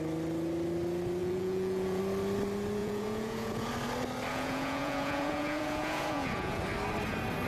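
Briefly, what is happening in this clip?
Bugatti Veyron's W16 engine pulling hard under full acceleration, heard from inside its cabin.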